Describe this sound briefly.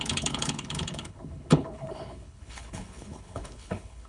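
Edison Diamond Disc phonograph's spring motor being wound with its side crank.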